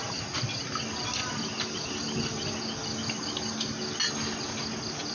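Night insects chirping in a fast, steady pulsing rhythm, with light clinks of plates and spoons and one sharp clink about four seconds in.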